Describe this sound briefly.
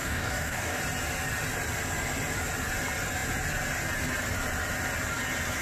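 A steady, even hiss that holds at one level with no breaks.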